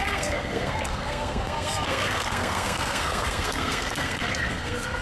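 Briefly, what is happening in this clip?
RC rock crawler's Hobbywing 1800 SE brushless motor whining, its pitch wavering up and down with the throttle, as the truck churns through shallow creek water with small splashes.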